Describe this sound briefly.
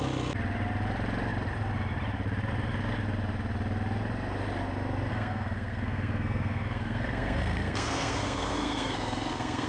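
Honda CRF230F dirt bike's air-cooled single-cylinder four-stroke engine running on a trail ride, its note rising and falling with the throttle.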